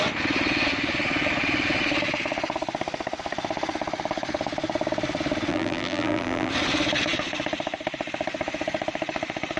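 Homemade engine-driven table circular saw running, its blade ripping lengthwise through a waru (sea hibiscus) log. The engine beats fast and evenly throughout, and a brighter cutting hiss rises about half a second in and again around six and a half seconds in, as the blade bites into the wood.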